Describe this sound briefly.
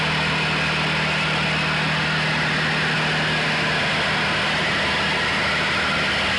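Tata 697 six-cylinder diesel engine, the Indian-built Mercedes OM 352, freshly overhauled and driving a generator, running loud and steady at constant speed.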